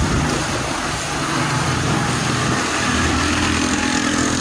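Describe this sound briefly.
Water Wizard automatic car wash machine running through a wash cycle: a steady motor and pump hum under the hiss of water spray.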